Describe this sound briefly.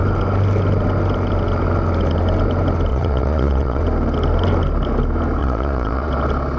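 Off-road trail motorcycle engine running steadily as it is ridden along a rough track.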